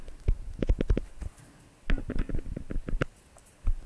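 Irregular sharp clicks and taps from a stylus on a pen tablet during handwriting.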